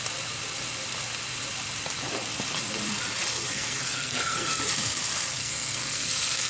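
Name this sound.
frying pan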